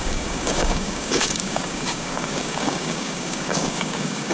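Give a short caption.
Footsteps over loose rock, with about a dozen sharp clicks and knocks at irregular intervals as stones and gear strike the rocky ground.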